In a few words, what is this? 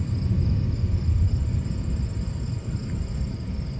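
thunder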